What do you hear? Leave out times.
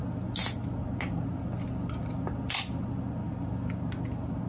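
A 24 oz aluminium can of Twisted Tea being cracked open.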